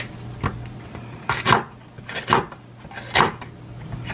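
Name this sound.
knife chopping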